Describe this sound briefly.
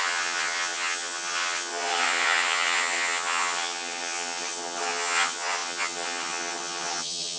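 Gravity-feed air spray gun hissing as it sprays paint onto a motorcycle wheel, in passes broken by two short pauses early on.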